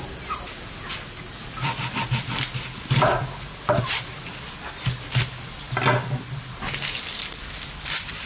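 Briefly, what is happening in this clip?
Chef's knife chopping vegetables on a thick wooden cutting board.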